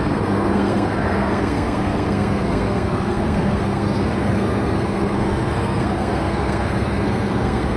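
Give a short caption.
Diesel tractor engines and a hydraulic cane-unloading tipper ramp running steadily: a constant drone with a low hum.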